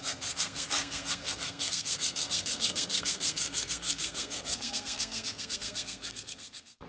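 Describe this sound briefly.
A handheld rotary tool spinning an abrasive stone inside the eye of a steel hammer head, its pitch wavering as it loads.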